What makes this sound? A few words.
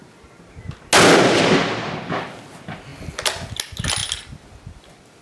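rifle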